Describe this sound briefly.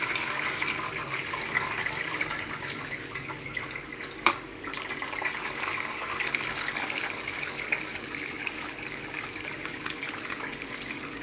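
Curdled milk (curds and whey) poured from a steel pot into a fine wire-mesh strainer over a steel bowl: a steady splashing pour that slowly grows quieter.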